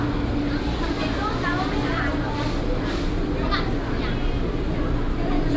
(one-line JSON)
{"title": "南寮觀光漁市, Hsinchu City - Seafood fish market", "date": "2017-08-26 10:40:00", "description": "Seafood fish market, The plane flew through", "latitude": "24.85", "longitude": "120.92", "altitude": "3", "timezone": "Asia/Taipei"}